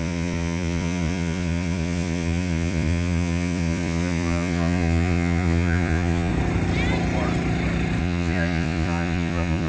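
A small engine running steadily at constant speed, an even low drone with a steady hum.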